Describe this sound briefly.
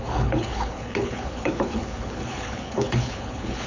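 Wooden spatula knocking and scraping against a frying pan while stirring scrambled eggs and sliced hot dogs.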